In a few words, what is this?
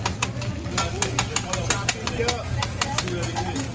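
spatula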